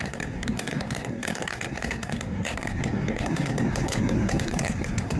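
Ground fountain firework spraying sparks with a dense, rapid crackling, many sharp pops a second.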